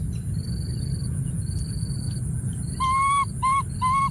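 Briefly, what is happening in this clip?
A baby macaque calling: two runs of four short, high, arching cries.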